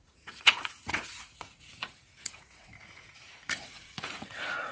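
A few sharp clicks and paper rustles as a felt-tip marker is handled and uncapped. From about four seconds in, the Imagine Ink mess-free marker rubs steadily back and forth across the coloring page.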